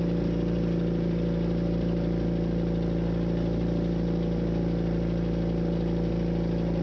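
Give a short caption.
The gasoline pony engine of a 1942 Caterpillar D2 running steadily at a constant speed.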